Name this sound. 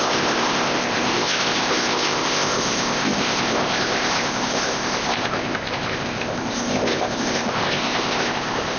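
wind and water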